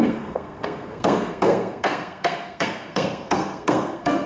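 Small hammer tapping repeatedly on a fitting at the edge of a composite aircraft part: a steady run of sharp blows, about two or three a second, each ringing briefly.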